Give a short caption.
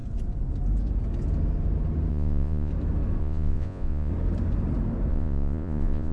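Car driving along town streets: a steady low rumble of engine and tyre road noise.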